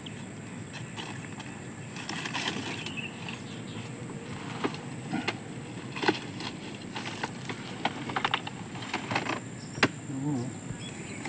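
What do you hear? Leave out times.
Irregular sharp chops, snaps and rustles of a machete cutting pineapple stalks and pushing through the spiky leaves, over a steady high insect drone. A few short chirps come in now and then.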